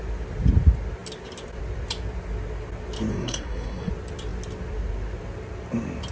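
Hand wrenches working the adjustable pushrod lock nuts on a Harley Twin Cam engine: scattered sharp metal-on-metal clicks as the nuts are held and tightened, with a dull thump about half a second in.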